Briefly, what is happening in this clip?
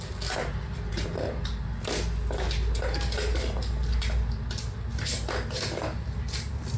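Kittens batting at a plastic ball-track tower toy: irregular clicks and clatters of the balls knocking around in the plastic tracks and paws tapping the plastic.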